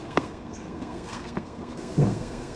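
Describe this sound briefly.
A spatula spreads and scoops buttercream.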